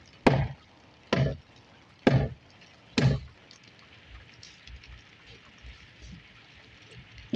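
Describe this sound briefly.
Axe chopping into a wooden post.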